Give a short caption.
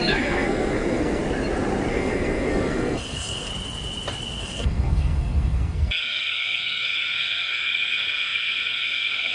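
Forest ambience made of spliced segments. Songbirds chirp in quick, falling phrases over a hiss, and the sound cuts abruptly several times to a steady high-pitched drone.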